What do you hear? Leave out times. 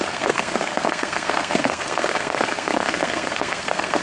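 Steady rain falling, with many individual drops ticking sharply close by.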